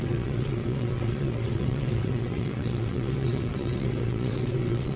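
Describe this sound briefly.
A steady low mechanical hum, with a few faint clicks and rustles from baby Aldabra tortoises feeding on lettuce.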